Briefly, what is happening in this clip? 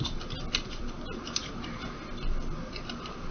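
Scattered small clicks and ticks of an Ethernet cable's plastic connector being handled and plugged into a port on the robot arm's metal base, over a low hum of room noise.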